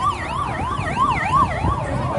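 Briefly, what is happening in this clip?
Emergency vehicle sirens.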